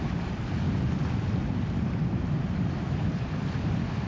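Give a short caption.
Sea surf breaking and washing over shoreline rocks, with wind rumbling on the microphone.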